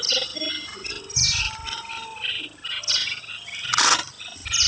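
Small birds chirping and twittering in quick short calls, with a single sharp knock about four seconds in.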